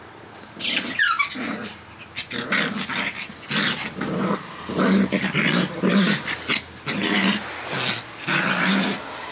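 Coton de Tulear and Yorkie-Lowchen mix play-fighting, with a run of repeated growls starting about a second in. One short high cry that slides down in pitch comes near the start of the growling.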